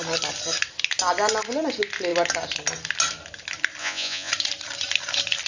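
A steel spatula stirring and scraping in a kadai, with repeated scrapes and clicks, as the spiced potato filling for masala dosa fries and sizzles.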